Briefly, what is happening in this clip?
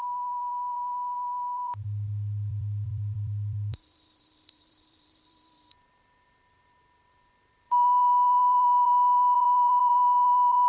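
Line-up test tones on the leader of a BBC programme tape. Steady pure tones step through pitches: a mid tone, a deep low tone, a high tone.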